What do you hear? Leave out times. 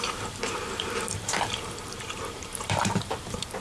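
A fork clinking and scraping on a dish while food is eaten, in sharp irregular clicks, over the steady hum of a washing machine running.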